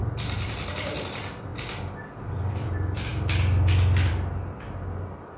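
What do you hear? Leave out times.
Typing on a laptop keyboard: short irregular runs of key clicks with pauses between them.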